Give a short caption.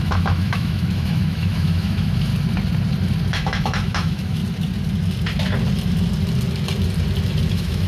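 A steady low rumble runs throughout. Over it come a few light knocks and scrapes of a wooden spoon in a non-stick wok as fried rice is stirred.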